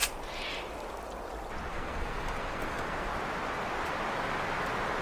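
Creek water running, a steady rushing haze that grows louder and fuller about two seconds in, with a short click near the start.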